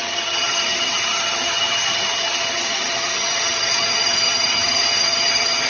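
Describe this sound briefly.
Steady whirring with constant high-pitched whines over it, from a homemade 12-MOSFET power inverter and its cooling fan running under a heavy load of about 1600 watts, about 85 amps from a 24 V battery bank.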